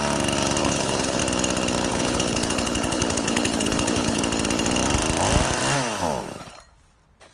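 Two-stroke chainsaw engine, a 49.3 cc motor from a Klever GS5200N in a Stihl MS 180 body, runs loudly and steadily for about five and a half seconds. Its speed then drops away and it stalls about six and a half seconds in. This fits a cold engine that won't keep running until it is warmed up.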